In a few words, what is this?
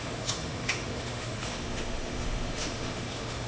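chopsticks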